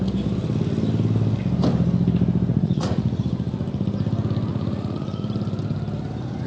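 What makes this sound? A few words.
vehicle engine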